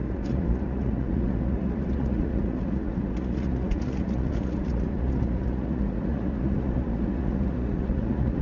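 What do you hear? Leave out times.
Steady road noise of a car cruising at constant speed, engine and tyres heard from inside the cabin.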